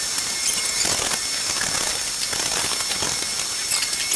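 Acetylene torch flame hissing steadily, with scattered small crackles, while heating a sword blade for hardening.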